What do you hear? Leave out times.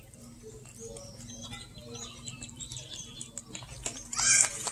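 Cats chewing and licking boiled chicken, with soft wet smacks and small clicks, over a steady low hum.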